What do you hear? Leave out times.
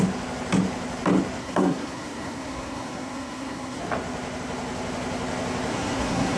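Hand hammer striking wood: a few blows early on, a pause.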